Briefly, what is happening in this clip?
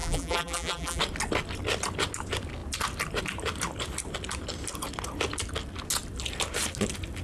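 Close-miked mouth sounds of a person eating pork curry and rice by hand: many sharp wet smacks, clicks and crunches of chewing.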